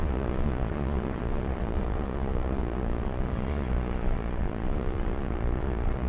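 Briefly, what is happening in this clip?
Passenger ferry Pride of Hull under way close by, its engines and propellers giving a steady low rumble over churning water.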